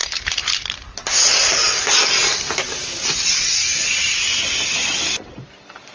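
Disposable plastic lighters being crushed under a car tyre: a few sharp cracks and clicks, then a loud, steady hiss of gas escaping from the broken lighters that cuts off suddenly about five seconds in.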